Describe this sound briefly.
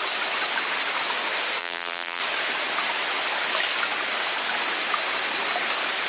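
Tropical forest ambience.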